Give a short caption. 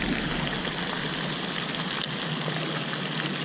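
Steady, faint splashing hiss of a pond's aerator fountain.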